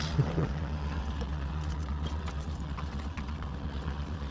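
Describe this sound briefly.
An engine idling steadily, overlaid by scattered metallic clicks, clinks and scrapes of hardware being handled on the aerial cable strand.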